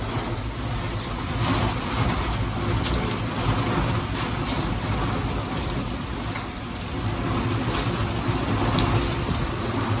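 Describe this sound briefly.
Rain falling steadily in a thunderstorm, a continuous hiss with a few faint sharper taps scattered through it.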